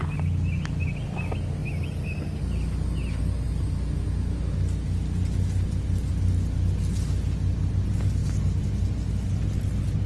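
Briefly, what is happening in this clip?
A steady low rumble throughout.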